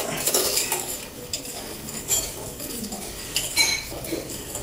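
Small hard objects clinking and knocking against each other in irregular handling, with one brief metallic ring near the end.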